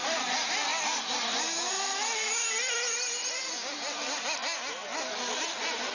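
Nitro engines of 1/8-scale RC truggies racing, a high-pitched whine whose pitch keeps rising and falling with the throttle, several engines overlapping.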